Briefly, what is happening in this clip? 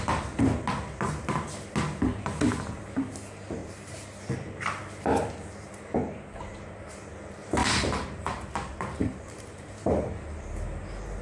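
A cricket practice ball being struck and bouncing on a hard floor in a small room: sharp knocks.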